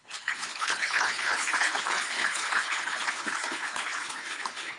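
Crowd of spectators applauding: dense clapping that starts suddenly and thins out near the end.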